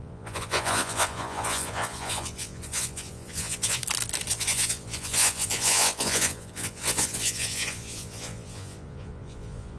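Foil trading-card pack wrapper being torn open and crinkled by hand: a dense crackling rustle lasting about seven seconds, loudest in the middle, then tailing off.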